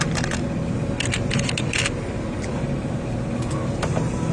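Computer keyboard keys being tapped: a scatter of sharp clicks, most of them in the first two seconds, over a faint steady hum.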